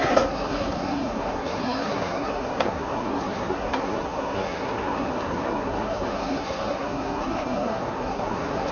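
Steady electrical hum with a layer of hiss from the running mercury vapour lamp and its power supply, with a couple of faint ticks about two and a half and three and a half seconds in.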